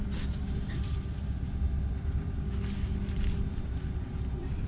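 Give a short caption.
Cabin noise inside a BKM 32102 trolleybus: a steady low rumble with a steady hum running under it. A few brief rustles come through.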